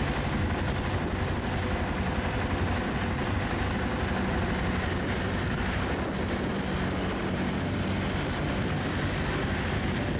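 ATV engine held at high revs, running steadily as the quad churns through deep mud. Near the end a different engine starts revving.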